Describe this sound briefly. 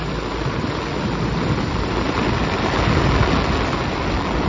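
Heavy rain of a flood-causing downpour pouring steadily.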